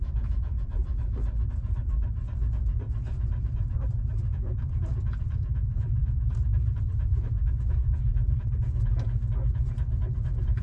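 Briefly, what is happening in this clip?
Nursing mother dog panting steadily, open-mouthed, over a steady low rumble.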